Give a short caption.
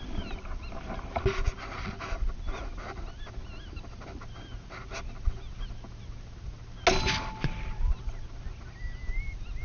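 Gunshots.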